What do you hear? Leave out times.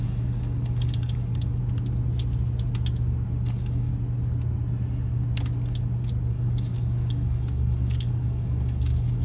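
Scattered, irregular metallic clicks and clinks of hand tools and parts on the rocker arms of a 5.3L V8's valvetrain, over a steady low hum.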